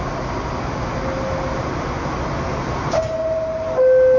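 New York City subway car's door-closing chime: two steady tones, a higher one and then a louder, lower one that fades. Under it is the steady hum of the stopped train's motors and ventilation.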